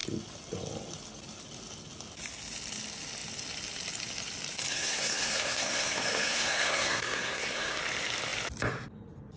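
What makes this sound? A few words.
chopping and frying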